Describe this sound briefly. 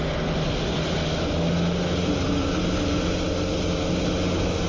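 A 200 hp outboard motor running steadily at trolling speed, pushing the boat along with water rushing in its wake.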